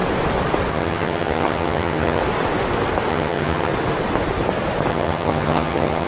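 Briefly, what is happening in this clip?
Rain falling steadily, no longer heavy: an even hiss with scattered sharp drop ticks.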